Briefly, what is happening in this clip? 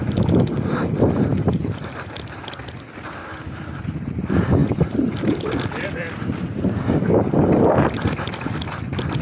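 Wind buffeting an action camera's microphone as a mountain bike descends a dusty dirt flow trail at speed, with tyres rolling over dirt and loose rock and the bike rattling.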